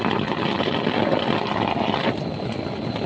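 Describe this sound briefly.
Heavy rain falling on a plastic tarp shelter: a dense, steady hiss of drops hitting the sheet.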